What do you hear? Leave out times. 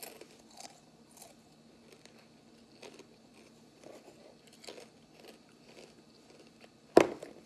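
Mouthful of Takis, rolled tortilla chips coated in chocolate syrup, being crunched and chewed.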